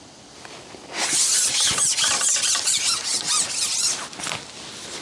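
Carbon fishing pole squeaking and rubbing for a few seconds as it is handled with a small skimmer hooked, followed by a single sharp click near the end.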